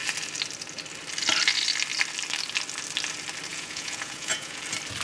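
Breaded steak cutlet sizzling and crackling as it fries in coconut oil in a metal pan, with a fork working it; the sizzle is loudest about one and a half seconds in. A few clicks of a fork against metal near the end.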